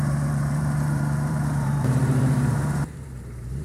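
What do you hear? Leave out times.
Land Rover Discovery's engine pulling through deep mud ruts.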